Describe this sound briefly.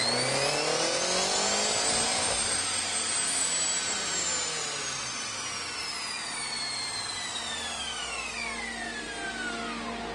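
BMW M5's twin-turbo V8 making a full-throttle pull on a chassis dyno.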